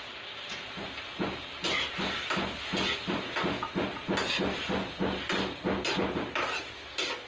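Metal spatula knocking and scraping against a steel wok, about two or three strikes a second, while sardines are stirred into the sautéing vegetables, over a steady frying hiss. The strikes begin about a second in and grow sparser near the end.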